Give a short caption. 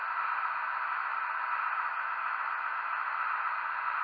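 Sound decoder of a Märklin H0 class 218 diesel model locomotive playing the diesel engine's running sound through the model's tiny speaker: a steady, thin hissing drone with no bass.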